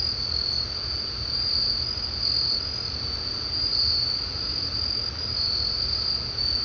Soundscapes > Urban
Jackwald's Sounds (Series I) - Soundscapes, Urban, Evening Cricket Ambience (Looped) General evening urban cricket ambience, edited to loop. This sound is useful as background noise for nighttime scenes. This was recorded while I was out for a walk around 07:00 PM near the cabins at Camp Twin Lakes Rutledge, GA on October 17th, 2025.